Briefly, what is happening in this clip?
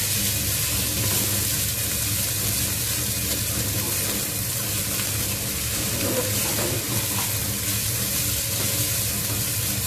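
Fried rice sizzling in a nonstick wok as it is stirred and tossed with a spatula, a steady frying hiss with a low hum underneath.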